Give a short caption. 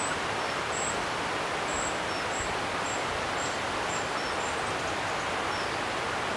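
Small birds giving high, thin calls in woodland.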